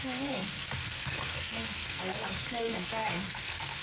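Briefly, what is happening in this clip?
Pieces of blue swimmer crab sizzling in oil in a wok while a spatula stirs and tosses them, the shells scraping against the pan in a steady stir-fry.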